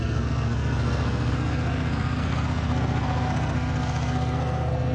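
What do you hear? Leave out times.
Two TasRail diesel locomotives working hard under load as they haul a coal and container train up a grade.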